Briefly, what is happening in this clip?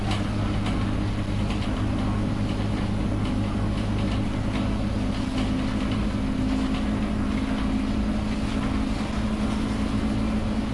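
City bus engine and drivetrain running steadily, heard from inside the passenger cabin.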